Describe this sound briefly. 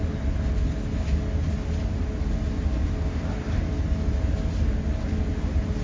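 Inside the upper level of a double-deck commuter rail coach, a steady low rumble and hum as the train rolls slowly to a stop and stands at a station platform.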